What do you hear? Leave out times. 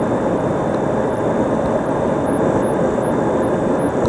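Steady road and engine noise of a car driving at highway speed, heard from inside the cabin: an even rumble and tyre hiss with a faint steady hum, unchanging throughout.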